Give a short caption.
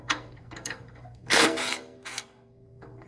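Cordless impact driver with a 5/32 Allen bit running in several short bursts, mixed with the clicking of a hand socket ratchet, as a cam follower bolt is backed out of a steel lift carriage.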